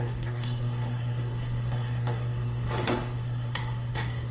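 Irregular light metallic clicks and ticks, about eight of them, some with a brief ring, as small bolts are driven with a hand-cranked driver into the piston holes of a Mercedes 722.3 K2 clutch drum. A steady low hum runs underneath.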